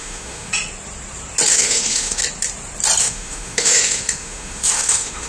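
Metal ladle scraping and clinking against a metal wok-style pan as a curry of snails in their shells is stirred. It comes in short bursts about once a second, starting about a second in.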